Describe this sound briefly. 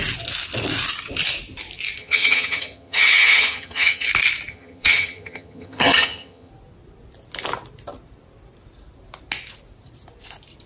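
Small plastic novelty containers being handled and opened by hand, with slime worked out of them: irregular clicks, scrapes and crackly, tearing sounds in bursts, with quiet gaps between.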